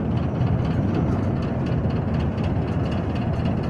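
Passenger train running slowly along the track, heard from an open coach doorway: a steady rumble of wheels on rails with faint repeated clicking over it.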